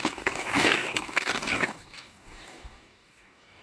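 Handling and rummaging in a bag of collected rocks: the bag rustling and stones clicking against each other, dense at first, then dying away after about two seconds.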